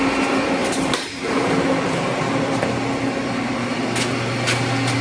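Fadal CNC mill powering up: a steady electrical hum and fan whir, with a lower mains hum joining about four seconds in. A few sharp clicks sound over it, the loudest about a second in.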